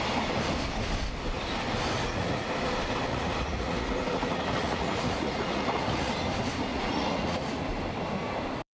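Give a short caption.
A container freight train passing, hauled by an EH200 electric locomotive: the steady noise of the Koki container flatcars' wheels running on the rails as the wagons roll by.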